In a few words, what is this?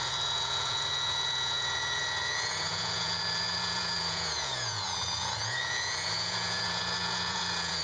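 blender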